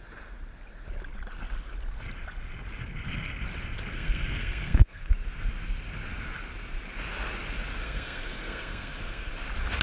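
Rushing water and wind buffeting the microphone as a surfboard moves across the ocean, with a sharp thump about halfway through. Near the end comes a loud whoosh of breaking whitewater washing over the camera.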